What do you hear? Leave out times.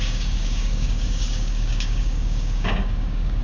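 Diesel engines of a crawler excavator and a Shacman dump truck running steadily.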